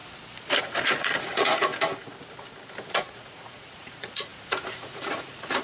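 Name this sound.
screwdriver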